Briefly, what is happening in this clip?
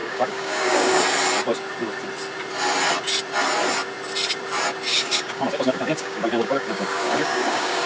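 A lathe tool cutting a spinning wooden spindle on a wood lathe: a rough shaving hiss in repeated strokes with short breaks, over the steady hum of the running lathe.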